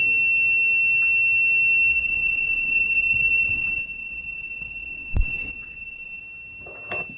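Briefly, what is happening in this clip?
A steady, high-pitched alarm-like tone with overtones sounds while a car battery is held under a 300-amp carbon pile load.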